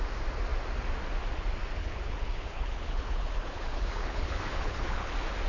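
Steady wind rumble on the microphone over waves breaking on the beach.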